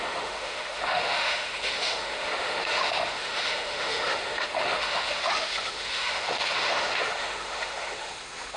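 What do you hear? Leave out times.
Water sloshing and splashing in irregular surges as African elephants wade, move about and settle down in a shallow waterhole.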